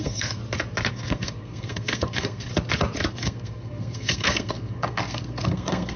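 A tarot deck shuffled by hand: a quick, irregular run of card flicks and snaps.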